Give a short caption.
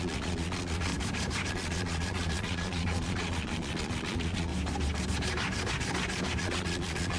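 Sandpaper rubbed by hand back and forth over a wooden knife handle in quick, even rasping strokes, smoothing the wood.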